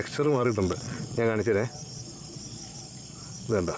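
Night insects trilling steadily at a high, even pitch, under a few short bursts of a man's voice.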